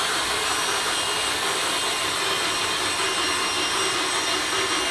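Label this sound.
RC helicopter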